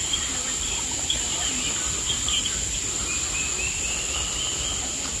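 Tropical forest ambience: insects droning in a steady high-pitched whine, with birds calling faintly in wavering whistles behind it.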